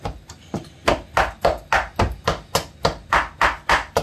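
Kitchen knife repeatedly stabbing down into a raw seasoned pork joint in a stainless steel bowl, making rapid, evenly spaced sharp knocks about three a second. This is holes being punched all over the meat so the jerk seasoning works its way in.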